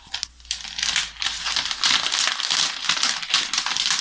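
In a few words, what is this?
bag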